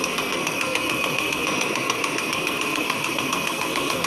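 High-speed label die-cutting machine running, its cutting press stamping in a rapid, even beat of several strokes a second over a steady mechanical hum.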